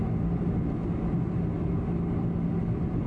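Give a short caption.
Boeing 747-400's four General Electric CF6-80C2 turbofan engines running at takeoff thrust, heard inside the cabin from a window seat over the wing, as the jet accelerates down the runway, lifts off and climbs away. A loud, steady drone with a low hum and an even rumble that hold unbroken throughout.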